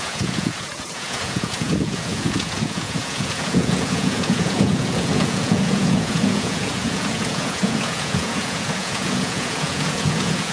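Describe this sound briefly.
Steady rain of a thunderstorm falling on roofs and foliage.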